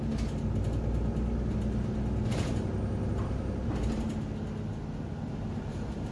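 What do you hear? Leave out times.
Mercedes-Benz Citaro single-deck bus heard from inside the passenger saloon while under way: a steady low engine and drivetrain drone that rises and falls several times with the bus's speed. Occasional knocks and rattles from the interior fittings come through.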